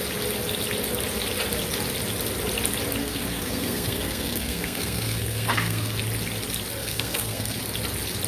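Onion, ginger and garlic paste frying in oil with chilli powder: a steady sizzle with fine crackles. A low hum joins about five seconds in.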